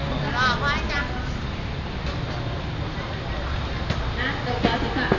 walking in the Public retail market, traffic sound, vendors peddling, Binaural recordings, Sony PCM D100+ Soundman OKM II